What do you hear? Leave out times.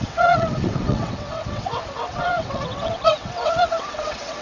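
A flock of swans calling, many short honking calls repeating and overlapping.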